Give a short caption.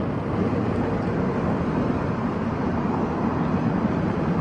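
Steady city traffic: cars passing close by on a paved road.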